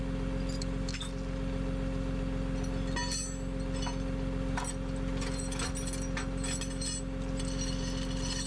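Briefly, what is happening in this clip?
Vehicle engine running steadily with a constant drone.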